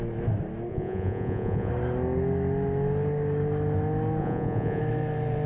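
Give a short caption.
Snowmobile engine running at steady high revs.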